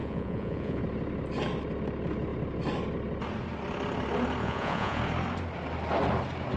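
First-generation Dodge D250's 5.9-litre Cummins inline-six turbo-diesel running steadily, with a few brief noises over it, the loudest about five and a half seconds in.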